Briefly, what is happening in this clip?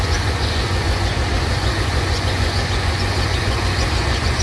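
Steady low engine rumble, with faint short high ticks scattered through.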